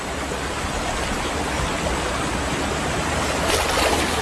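River water splashing and churning as a Nile crocodile holds a struggling wildebeest under, with a few sharper splashes about four seconds in.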